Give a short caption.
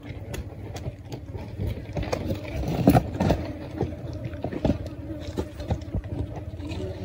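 Komodo dragon swallowing a small animal whole, with irregular crunching and clicking as its jaws work the carcass down its throat.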